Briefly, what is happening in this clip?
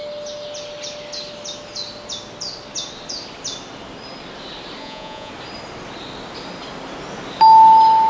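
Two struck, bell-like tones, each ringing and slowly fading.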